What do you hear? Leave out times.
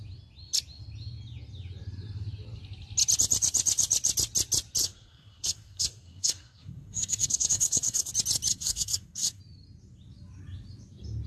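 Velvet-fronted nuthatch (red-billed nuthatch) giving its rapid-fire 'tembakan' call.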